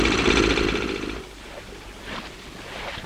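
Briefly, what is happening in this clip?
Small motorboat engine running.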